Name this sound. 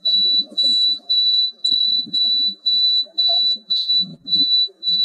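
beeping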